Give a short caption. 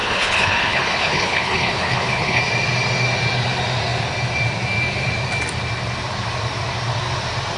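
Boeing 757-200 jet engines whining over a steady rush as the airliner rolls along the runway.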